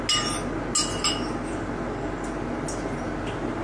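Metal spoon clinking against a soup bowl: three sharp, ringing clinks in the first second and a half, then a few fainter taps.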